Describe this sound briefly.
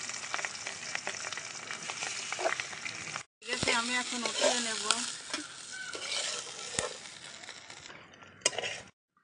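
Rohu fish pieces sizzling in hot oil in an aluminium kadai, with a metal spatula working in the pan, as they are fried hard to a deep red-brown for kalia.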